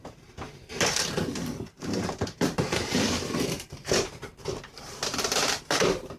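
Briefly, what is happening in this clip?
Cardboard shipping box being handled and opened: the top flaps are pulled back, with irregular rustling, scraping and knocks of stiff cardboard throughout.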